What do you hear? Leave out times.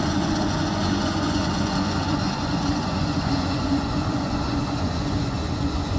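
A John Deere 9800i forage harvester and the tractor hauling alongside it run steadily as the harvester chops maize, giving a continuous heavy machine drone with a held steady hum.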